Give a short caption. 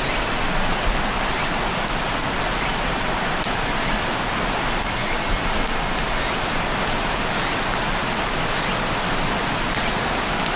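Wood campfire crackling.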